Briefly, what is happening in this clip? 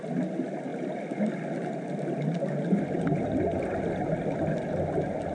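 Muffled underwater ambience heard through a GoPro's waterproof housing: a steady low rush of water.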